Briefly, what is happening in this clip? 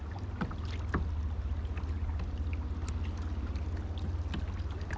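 River water around a plastic kayak. First, water sloshes and small knocks come as the kayak is handled in a shallow stream. After a cut, water ripples and washes past the kayak's bow as it floats downstream.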